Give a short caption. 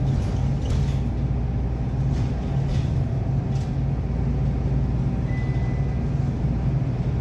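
A city bus's engine and gearbox heard from inside the passenger cabin while on the move: a steady low drone with faint whining tones that rise and fall with the drive. The uploader says it doesn't sound right and suspects an engine or gearbox fault.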